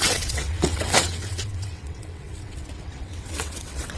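Plastic bags and scrap crinkling and rustling as a gloved hand rummages through them, with scattered clicks and knocks. From about half a second in, a low steady rumble sits underneath.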